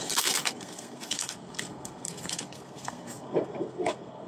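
Bubble-wrap packaging crinkling and tearing as hands pull it open at a cut. A loud burst of crackles about half a second in, then scattered single crackles.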